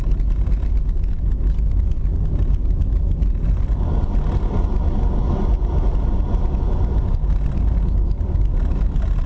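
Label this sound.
car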